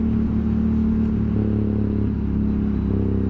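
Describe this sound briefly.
ATV engine running while riding, its revs rising and falling several times, over a steady low rumble.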